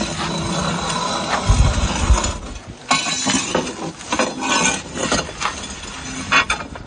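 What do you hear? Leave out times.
A long wooden pole raking glowing embers across the stone floor of a wood-fired oven.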